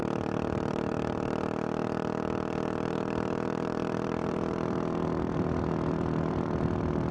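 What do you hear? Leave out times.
Husqvarna 701 Supermoto's single-cylinder engine running at a steady cruise through its Wings aftermarket exhaust.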